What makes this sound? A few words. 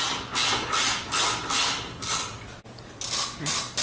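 ratchet wrench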